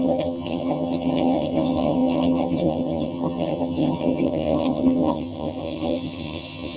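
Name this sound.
water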